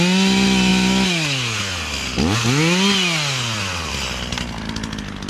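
Echo CS450P two-stroke chainsaw revved to full throttle and held there for about a second and a half, dropping back to idle. It is revved again briefly about two seconds in, then idles.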